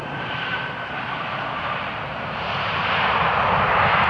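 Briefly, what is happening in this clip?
Twin rear-mounted GE CF34 turbofans of a Mitsubishi (Bombardier) CRJ-702ER regional jet running: a continuous jet roar with a thin turbine whine over it. The roar swells and fades as the aircraft approaches and takes off. It is loudest.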